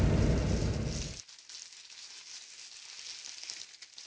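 Car cabin noise while driving, a loud low rumble that cuts off abruptly about one and a half seconds in. After the cut there is only a faint crackling, such as a hand working hair dye through wet hair.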